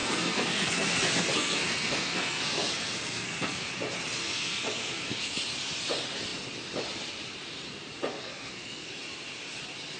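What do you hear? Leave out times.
TKt48 steam tank locomotive working a passenger train.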